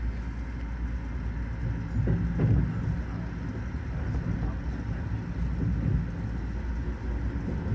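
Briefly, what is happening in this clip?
Keio Line electric train running on the track, heard from inside the driver's cab: a steady low rumble of wheels on rail and running gear.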